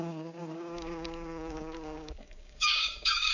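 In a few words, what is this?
animal calls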